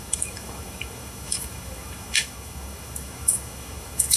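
Scattered light clicks and ticks of a small flathead screwdriver prying at a part inside an LG V20 phone's frame. The sharpest click comes a little over two seconds in, with a few more close together near the end.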